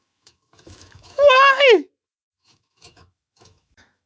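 A man's short wordless exclamation, a drawn-out 'huh'-like sound that rises and then falls in pitch, about one and a half seconds in, with a few faint clicks before and after it.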